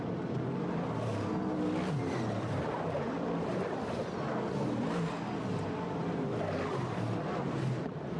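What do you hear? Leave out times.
A field of sprint cars racing on a dirt oval, their V8 engines running hard without a break. Cars pass close by several times, each pass a brief loud surge over the steady noise of the pack.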